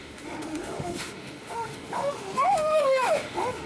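A dog whining and crying in excitement, a run of wavering cries that rise and fall in pitch, loudest about three seconds in.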